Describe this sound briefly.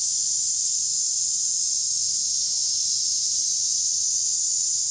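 A chorus of insects droning, steady and high-pitched, with no breaks or changes in level.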